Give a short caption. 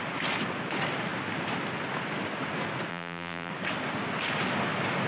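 Steady rush of a river, with a few short rustles and knocks as camping gear is handled and put into a nylon tent.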